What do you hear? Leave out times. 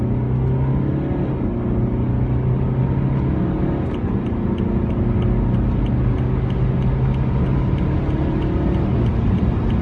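A 190 hp two-litre four-cylinder turbodiesel car accelerating hard, heard from inside the cabin. The engine note climbs slowly in pitch and drops back at each upshift, under steady rumble and road and wind noise that build as the car passes 150 and nears 200 km/h.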